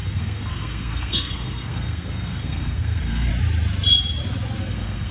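Steady low rumble of street traffic, swelling slightly about two-thirds of the way through, with two short clinks.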